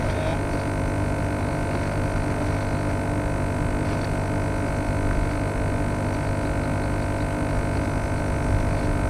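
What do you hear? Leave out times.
A steady hum with several fixed tones.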